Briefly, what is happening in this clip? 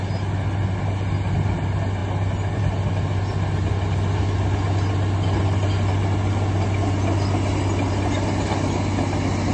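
Komatsu D85EX crawler dozer's diesel engine running steadily with a strong low hum while the dozer pushes earth with its blade.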